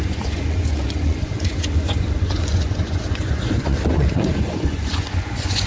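Shovel work in loose soil: scattered scrapes and clods of dirt landing as earth is backfilled around a plastic pedestal base, the loudest knocks about four seconds in, over a steady low rumble.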